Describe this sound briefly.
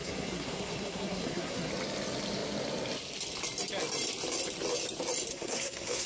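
Chicken pieces frying in hot oil in a karahi, sizzling steadily.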